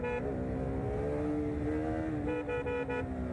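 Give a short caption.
Bajaj Pulsar RS200 motorcycle engine running in traffic, its pitch drifting gently up and down.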